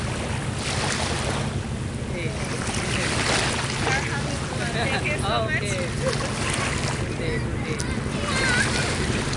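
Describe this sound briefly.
Wind buffeting the microphone over small sea waves washing in, with a steady low drone underneath throughout.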